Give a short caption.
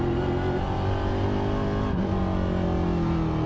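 Pro stock race car's V8 engine heard from inside the cockpit at racing speed, over road and wind noise.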